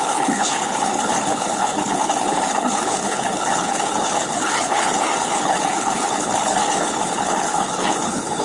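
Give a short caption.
Front-loading washing machine running, its drum turning a load of clothes with a steady whirring hum.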